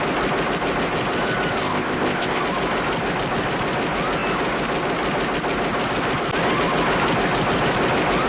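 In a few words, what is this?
machine gun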